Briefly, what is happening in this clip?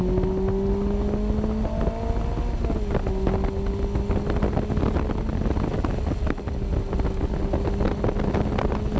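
Lotus Elise 111R's 1.8-litre Toyota four-cylinder, breathing through a Larini Stage 2 aftermarket exhaust, running hard at track speed.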